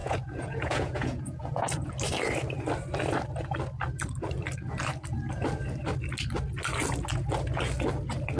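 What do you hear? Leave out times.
Close-miked ASMR eating of rice and spicy pork ribs by hand: chewing, biting and wet mouth smacks coming as many irregular sharp clicks, over a steady low hum.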